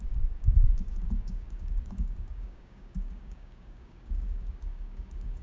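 Typing on a computer keyboard: irregular clicks over dull low thumps. It is busiest in the first two seconds, eases off, then picks up again around four to five seconds in.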